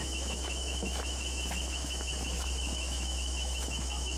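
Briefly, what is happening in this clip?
Steady high-pitched rainforest insect chorus with a fast pulsing trill, over scattered footsteps crunching on a dirt trail as a group walks past.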